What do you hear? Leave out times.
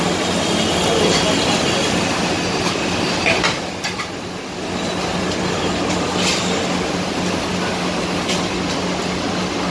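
Steady rushing background noise with a constant low hum, broken by a few scattered sharp clicks and knocks, as in a busy eatery.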